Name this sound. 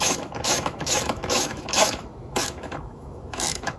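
ratchet wrench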